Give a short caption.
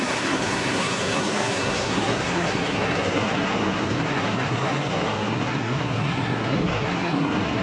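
Boeing 787 jet airliner engines running loud and steady as the aircraft lands and rolls out on the runway.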